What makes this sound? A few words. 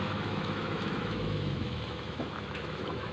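truck engine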